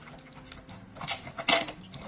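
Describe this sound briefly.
A person slurping wide, sauce-coated cold noodles (liangpi) from chopsticks.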